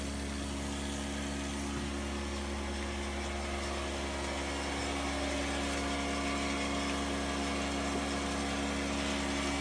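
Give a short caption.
Steady machinery drone around a standing steam locomotive: a deep constant hum under several steady tones, unchanging throughout.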